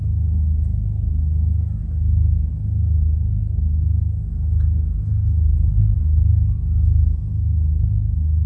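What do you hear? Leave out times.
Low, steady rumble of a running engine, with a regular throb that swings between two low pitches.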